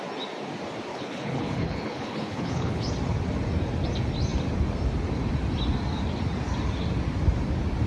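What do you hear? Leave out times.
Outdoor ambience.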